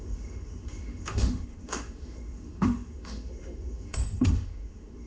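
Footsteps and a door as a person leaves the room: about six knocks and thuds over three seconds, the last pair with a brief high squeak. A steady low hum runs underneath and drops a little near the end.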